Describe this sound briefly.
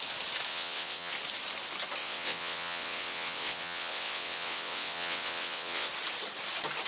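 Heavy rain mixed with hail falling on pavement and foliage: a steady, dense hiss made of countless tiny impacts.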